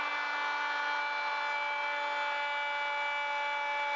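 Table-mounted wood router running with a steady high whine as its bearing-guided pattern bit trims a wooden leg flush to a template.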